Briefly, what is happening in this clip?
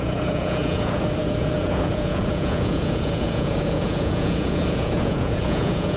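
Arctic Cat 120 youth snowmobile running at a steady, even pace, heard from on board: the small engine's drone over the rumble of the track in snow.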